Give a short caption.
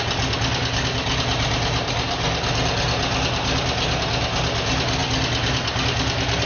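1964 Harley-Davidson Ironhead Sportster engine, an air-cooled V-twin, running at a steady idle.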